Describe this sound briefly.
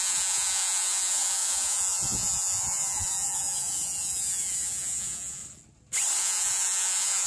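Corded electric hand drill boring through a wooden handle scale on a machete's steel tang.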